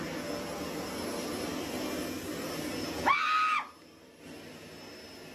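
Upright vacuum cleaner running with a steady whine. About three seconds in, a woman lets out a short scream of fright, and right after it the vacuum sound drops much quieter.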